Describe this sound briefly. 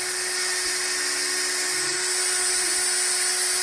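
Proxxon milling-motor spindle on a homemade gantry CNC router running at high speed and cutting into a thin wooden sheet: a steady high-pitched whine with cutting noise. Faint lower tones shift in pitch now and then.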